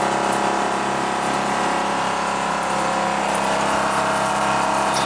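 Steady hum and hiss of a shower system in use: an RV water pump running and water spraying from the shower head, fed through a Joolca Hottap gas water heater with its burner lit.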